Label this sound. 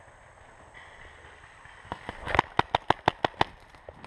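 paintball gun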